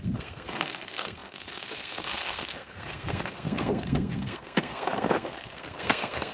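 Irregular crunching and scraping of snow with sharp clicks, as a climber on a rope is hauled up and scrambles over the snowy lip of a crevasse.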